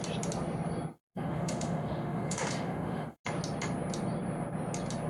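Scattered light clicks from computer keyboard and mouse use over a steady low electrical hum; the background drops out to silence for a moment twice.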